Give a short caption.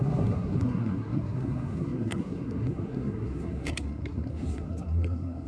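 A cat chewing and licking wet food chunks in gravy, heard as scattered short wet clicks over a steady low rumble.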